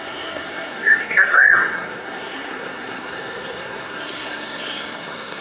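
Eurasian golden oriole singing one short fluting phrase of a few swooping, whistled notes, falling at the end, about half a second in. A faint, high buzzy trill sounds in the background in the second half.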